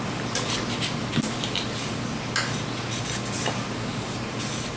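Cloth cleaning patch rubbing over a Sig pistol's metal slide as solvent is wiped off: soft scuffing and scraping, with a few light clicks and knocks of the slide in the hands, the sharpest about a second in.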